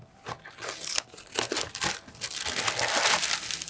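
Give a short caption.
Plastic snack bag crinkling as it is picked up and handled.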